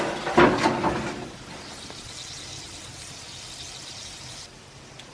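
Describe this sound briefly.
Metal hooks and an iron rod clinking and clattering against each other at the mouth of a clay tandoor.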